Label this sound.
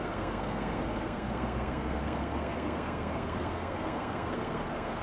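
bus engine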